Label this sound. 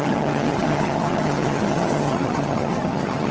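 freight train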